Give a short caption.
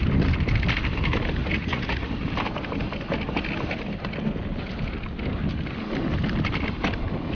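Mountain bike riding down a dirt singletrack: a steady rush of wind on the microphone with tyres rolling over dirt and frequent short clicks and knocks as the bike rattles over bumps.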